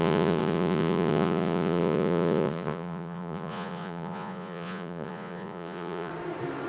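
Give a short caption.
Race car engines on a wet track. A sports-prototype accelerates away, its pitch stepping up with several upshifts.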